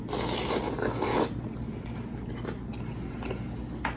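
A large raw oyster slurped off its half shell: about a second of slurping near the start, then soft chewing.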